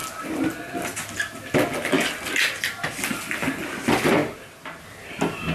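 Hard plastic storage containers being handled and set down: scattered knocks and clatters of plastic with light rustling, loudest about two and a half and four seconds in.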